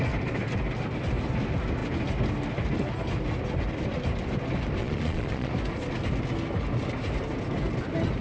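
Automatic car wash heard from inside the car's cabin: water and soap spray drumming on the windshield and windows over a steady low rumble, with a rapid pattering throughout.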